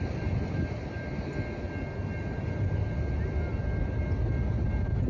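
Norfolk Southern freight train led by AC44C6M locomotive 4607, approaching in the distance: a low, uneven rumble with faint steady high-pitched tones above it.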